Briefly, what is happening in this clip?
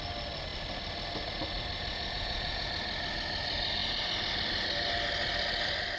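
Radio-controlled model dump truck raising its tipper bed.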